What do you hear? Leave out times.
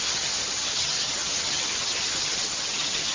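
Deliberately overdriven 'estourado' meme audio: a constant, loud, clipped static hiss pinned at full volume, with no distinct events. It is the blown-out soundtrack of a shower's running water, distorted past recognition.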